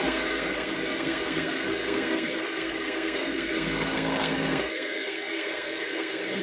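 TIG (argon) welding on steel knife blanks: a steady electric buzz and hiss from the arc and welding machine. The low hum drops out about four and a half seconds in and comes back near the end.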